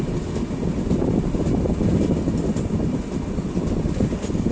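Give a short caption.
Coaches of the 12330 West Bengal Sampark Kranti SF Express running at speed, heard from beside the train. A steady rumble of wheels on the rails, with a few faint clicks.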